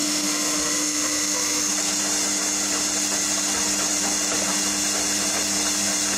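Gorenje front-loading washing machine's motor driving the drum round fast during a 95° wash: a steady hum over a rushing noise of water and wet laundry in the drum.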